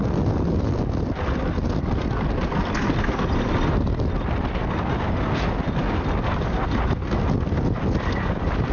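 Wooden roller coaster train running at speed: wind rushing over the microphone, mixed with the continuous rattle and clatter of the wheels on the wooden track.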